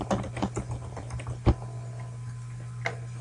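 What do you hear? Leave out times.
Computer keyboard typing.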